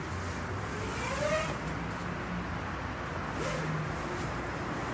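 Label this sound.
quadcopter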